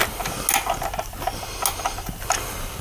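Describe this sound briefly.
Small ratchet clicking in short bursts, with a few sharp metal clicks, as the single bolt holding the purge control solenoid is loosened.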